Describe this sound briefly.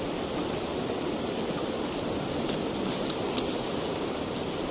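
Steady rush of flowing floodwater, an even noise with no breaks or changes.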